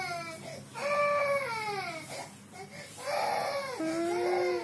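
A toddler crying in a tantrum, in long wails that each slide down in pitch: two close together, then a short pause, then a third.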